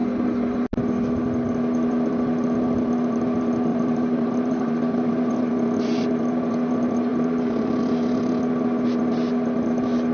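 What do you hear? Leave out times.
Wood lathe's electric motor running steadily with a constant hum while the wooden workpiece spins without being cut.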